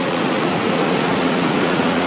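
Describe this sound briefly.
Steady industrial machinery din in a large steel warehouse, a loud even rushing noise with a faint hum.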